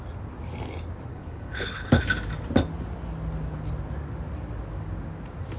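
A ceramic coffee mug set down on a ledge: two short sharp knocks a little over one and a half seconds in, then just under three, after a few soft breathy sounds, over a steady low hum.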